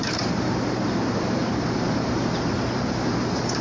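Steady outdoor background noise, with a quick run of light, sharp clicks at the start and a few more just before the end.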